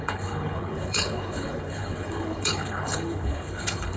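A spoon stirring wet masala paste in a stainless steel bowl, with a few sharp clinks of metal against the bowl, the loudest about one and two and a half seconds in.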